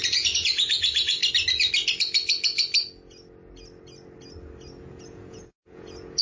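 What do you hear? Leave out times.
A lovebird's long 'ngekek'.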